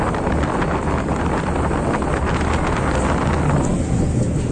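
Tatra T3 tram running, heard from inside the car: a steady low rumble of wheels on rails with rattling and clatter, the higher clatter easing off about four seconds in.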